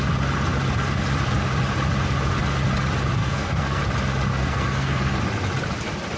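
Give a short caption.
A boat's motor running steadily as the boat travels.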